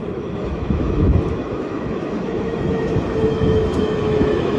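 Alstom Citadis 305 tram approaching along street track, its running sound growing steadily louder, with a faint steady whine about halfway through. A brief thump about a second in is the loudest moment.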